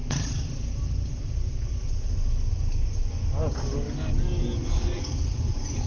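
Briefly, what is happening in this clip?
Low, steady rumble of a car's engine and tyres on the road, heard from inside the cabin while driving.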